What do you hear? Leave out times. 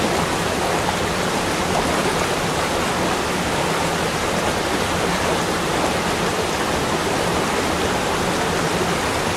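Steady, unbroken rushing noise, water-like in character, spread evenly from low to high with no changes or breaks.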